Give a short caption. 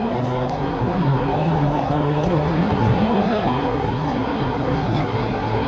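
Diesel car engine accelerating hard under full throttle, heard from inside the cabin, its pitch climbing and falling back at gear changes.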